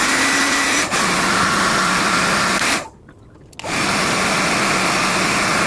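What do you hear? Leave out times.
Handheld hair dryer blowing steadily with a low motor hum, drying water-soaked drone parts.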